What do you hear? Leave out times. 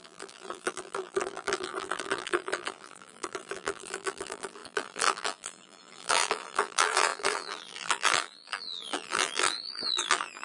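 Metal clanking, knocking and scraping as an old washing machine is pried and unbolted apart with hand tools.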